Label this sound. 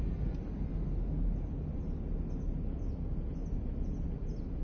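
car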